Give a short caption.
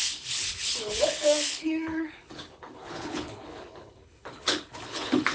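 Toiletry bottles and barber items being handled on a folding table: scattered clicks and knocks as things are picked up and set down.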